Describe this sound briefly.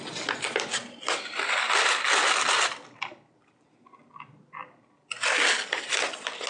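Small plastic bag crinkling as it is handled, in two bouts.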